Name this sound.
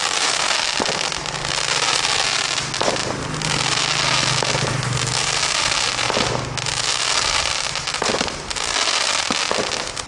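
firework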